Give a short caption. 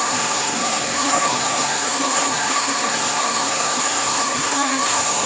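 Vacuum pump running steadily with a constant hum and a fixed high whine. It is holding vacuum on a bagged carbon fiber and fiberglass layup while the epoxy resin infuses.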